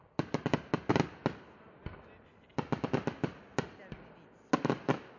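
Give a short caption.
Daytime fireworks.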